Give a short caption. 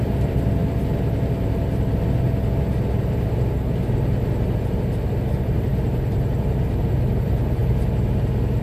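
A vehicle driving at a steady speed: a steady low engine and road rumble.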